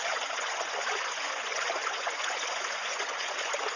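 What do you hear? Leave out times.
Steady running-water sound, like a flowing stream, without a break or change: the masking track of a subliminal audio, under which the affirmations are hidden.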